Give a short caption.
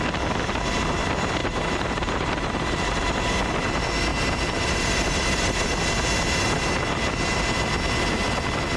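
UH-60 Black Hawk helicopter in flight, heard from inside the cabin with the side door open: the steady, loud rumble of the rotors and twin turboshaft engines, with a constant high whine over it.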